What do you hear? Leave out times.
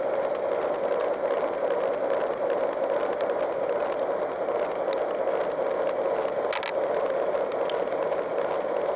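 Steady mechanical hum of a locomotive heard from inside its cab, with a few sharp clicks.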